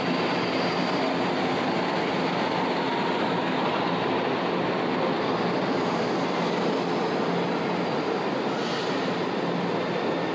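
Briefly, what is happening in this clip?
São Paulo Metro trains moving through the underground station: a steady rumble and rush of wheels and motors, with faint steady whine tones.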